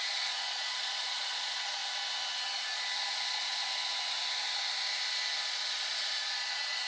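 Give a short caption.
Handheld hair dryer running steadily: an even rush of air with a constant motor whine, used to dry a craft-covered bottle.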